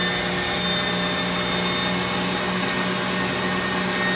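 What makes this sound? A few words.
stand mixer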